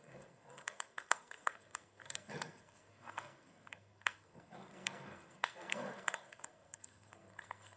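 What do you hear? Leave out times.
Irregular small clicks, taps and scrapes of a screwdriver working the screws of a plastic hot glue gun housing as it is handled and turned in the hands.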